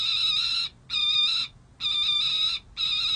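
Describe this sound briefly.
Juvenile peregrine falcon calling.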